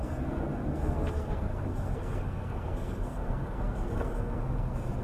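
Car driving through town, heard from inside the cabin through a dashcam microphone: a steady low engine and road rumble.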